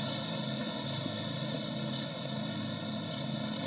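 Steady, loud exhibition-hall din: a constant hiss with a low hum that swells and fades in short stretches.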